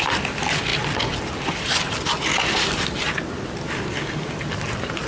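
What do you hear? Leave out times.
Leaf wrapping of a cooked food parcel rustling and crinkling as it is untied and unfolded by hand, in irregular short bursts with quiet gaps between.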